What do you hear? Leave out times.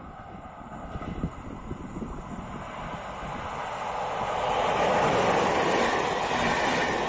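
SU42-class diesel locomotive (SU4210-003) passing with a train of Intercity passenger coaches.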